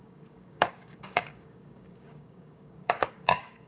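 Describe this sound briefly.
A spoon clinking and knocking against a bowl while stirring mayonnaise and spices together.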